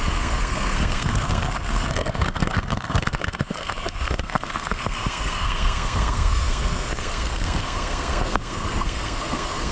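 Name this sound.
flowing water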